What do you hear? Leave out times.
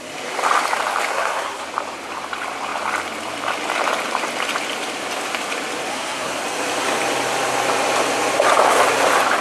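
Toyota 80 Series Land Cruiser's straight-six engine pulling slowly up a rough trail, its note shifting up and down, while the tyres crunch over dirt, mud and snow. It grows louder as the truck comes up close and passes.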